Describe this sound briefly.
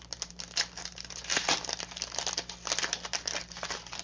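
Clear plastic packaging of paper flowers crinkling as it is handled.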